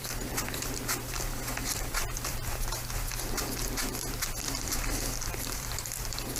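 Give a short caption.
Small hand screwdriver driving a tiny screw into a plastic model part: faint, irregular clicks and scratches of the bit and screw turning, with soft rustling from the fingers and a steady low hum underneath.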